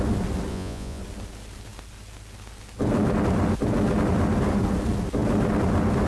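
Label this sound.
explosion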